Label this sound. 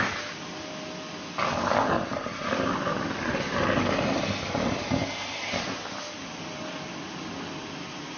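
vacuum cleaner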